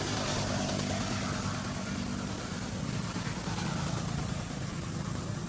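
An engine running with a steady low hum.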